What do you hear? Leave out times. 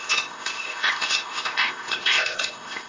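Steel screwdriver levering fairly worn rear brake pads out of a 2013 Jaguar XF's caliper carrier: a run of sharp metal clinks and scrapes, some of them briefly ringing.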